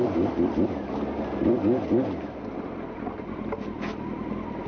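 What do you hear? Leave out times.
Honda CB900F's inline-four engine revving up and down as the motorcycle is ridden at low speed.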